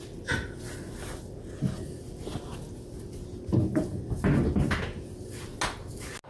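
Hands scooping and shaping raw minced-meat kebab mixture into balls: soft squishing with scattered light taps and knocks, the sharpest about four and a half and five and a half seconds in.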